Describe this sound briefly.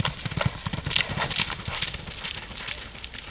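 A horse's hooves galloping on soft arena dirt.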